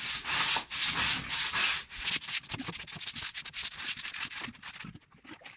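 Scraping strokes across the floor of a pig pen being cleaned: a few long strokes, then quicker short ones, with a brief pause near the end.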